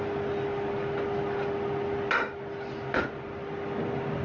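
Metal baking tray being handled in a kitchen: two sharp clanks a little under a second apart, over a steady hum.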